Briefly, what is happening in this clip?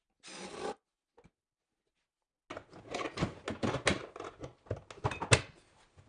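Clicks and knocks of metal concealed cabinet hinges and wooden cabinet doors being handled and fitted: two brief scrapes early on.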